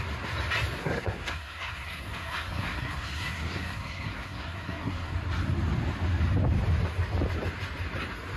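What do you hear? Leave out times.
Loaded Norfolk Southern coal hopper cars rolling past: a steady rumble of steel wheels on rail with clickety-clack over the rail joints.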